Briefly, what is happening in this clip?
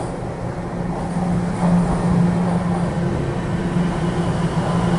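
TTC subway train pulling into an underground station.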